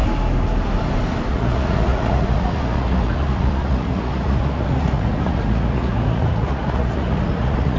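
Busy city street ambience: steady road-traffic noise with a deep low rumble.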